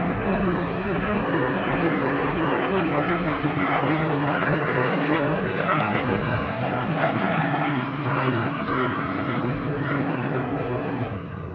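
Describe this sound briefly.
Virgin Atlantic Airbus A330 jet climbing out after takeoff.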